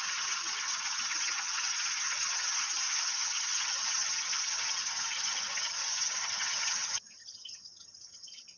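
Fish pieces deep-frying in hot oil: a steady hissing sizzle that drops suddenly to a much quieter level about seven and a half seconds in.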